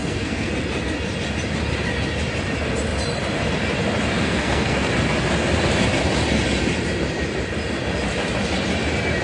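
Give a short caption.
Freight cars of a passing train rolling by close up: a steady, loud rumble and rattle of steel wheels on the rails.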